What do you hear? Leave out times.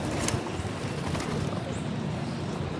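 A flock of feral pigeons cooing and fluttering, a dense low rustling murmur.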